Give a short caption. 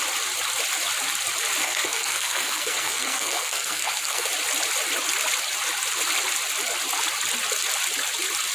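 Shallow rocky creek running over stones, a steady, bright rush of flowing water.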